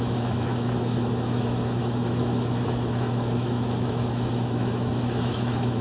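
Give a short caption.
A steady low hum with no breaks or changes.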